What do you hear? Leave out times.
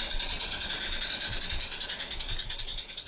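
Small gas-fired live-steam garden-railway locomotive (32 mm gauge) running with a goods train: rapid exhaust beats and hiss with the clatter of wheels on track.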